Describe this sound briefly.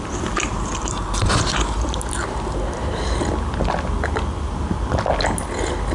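Close-up eating: biting into and chewing a shawarma wrap.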